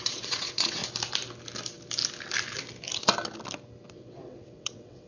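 Foil wrapper of a Yu-Gi-Oh! booster pack crinkling and tearing as it is ripped open by hand, stopping about three and a half seconds in; two faint clicks follow.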